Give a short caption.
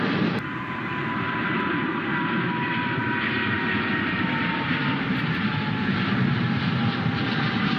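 Jet engines of a twin-engine Airbus A330 airliner climbing out after takeoff, loud, with whining tones that slowly fall in pitch as it passes.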